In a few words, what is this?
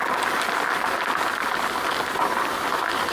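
dry leaves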